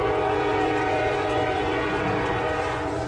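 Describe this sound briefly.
CSX diesel locomotive air horn sounding.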